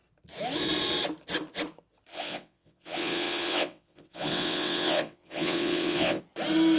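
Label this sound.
drill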